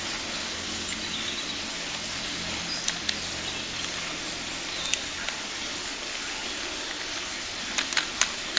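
Hard plastic toy-vehicle parts clicking and tapping together as a loader bucket is fitted onto a toy excavator's arm by hand: a few scattered sharp clicks, with a quick run of four near the end, over a steady hiss.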